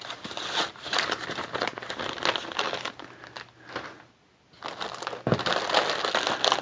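Clear plastic parts bags crinkling and rustling as hands sort through them, with a short pause about four seconds in.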